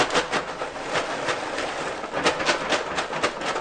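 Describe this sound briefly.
Popped popcorn rattling inside a lidded aluminium foil tray as it is shaken hard back and forth to coat it with salt and melted butter.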